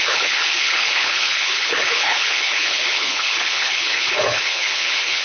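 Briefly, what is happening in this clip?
Fish frying in hot oil in a wok: a steady sizzle.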